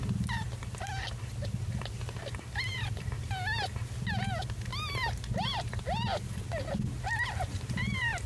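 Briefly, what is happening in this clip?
Newborn ragdoll kittens mewing.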